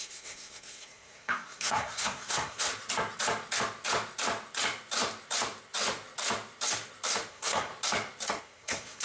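Chef's knife dicing an onion on a wooden cutting board: a steady run of crisp knife strokes, about four a second, each ending in a knock of the blade on the board. The chopping begins about one and a half seconds in and stops just before the end.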